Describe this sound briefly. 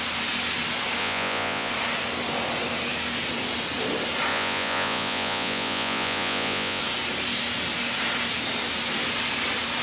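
Abrasive blasting nozzle hissing loudly and steadily as it strips salt-corroded rust from the steel body of a truck salt spreader, with a faint low hum underneath.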